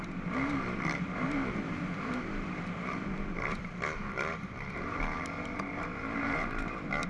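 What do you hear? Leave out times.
Motocross dirt bike engine heard from on board, revving up and down with the throttle and gear changes.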